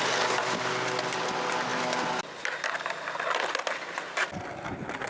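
Skateboard on concrete: wheels rolling and scraping, with sharp clacks and knocks of the board. The loud, dense stretch cuts off suddenly about two seconds in, and scattered clacks follow.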